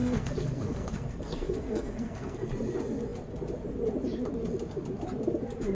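Racing pigeons cooing continuously in low, wavering coos that overlap one another, with a few faint handling clicks.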